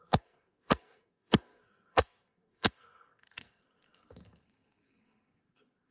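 A run of about seven sharp taps, evenly spaced a little over half a second apart, the last two weaker, followed by a short muffled bump about four seconds in.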